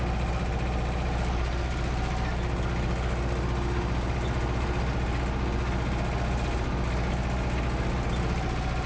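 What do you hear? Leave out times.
Older farm tractor's diesel engine running steadily under load while it pulls a tine cultivator through tilled soil, heard from inside the cab.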